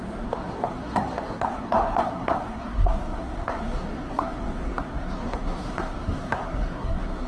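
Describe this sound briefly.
Chalk writing on a chalkboard: a string of sharp, irregular taps and short scratches as the strokes of an equation are made.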